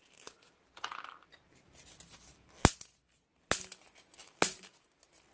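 Sooksookkang craft sticks snapped by hand into small pieces: about five sharp snaps, roughly a second apart, with a soft crinkly rustle about half a second in.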